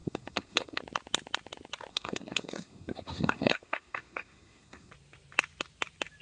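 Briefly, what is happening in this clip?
Someone making rapid kissing and clicking sounds to call the puppies: a quick flurry of sharp smacks.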